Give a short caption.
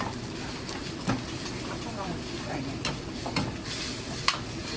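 Sliced vegetables and bean sprouts sizzling in a carbon-steel wok over a gas burner while a metal ladle stirs them.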